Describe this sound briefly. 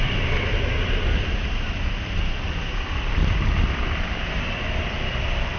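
Wind buffeting the camera microphone ahead of a passing thunderstorm: a loud, steady low rumble that flutters in strength, with a hiss above it.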